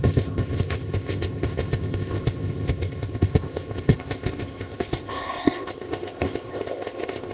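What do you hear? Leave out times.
A passenger train running on the rails, heard from the open door of a moving coach: a steady rumble with wheel clatter. A train horn sounds several times.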